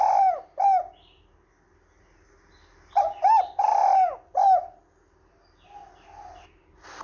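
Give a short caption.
Spotted dove cooing.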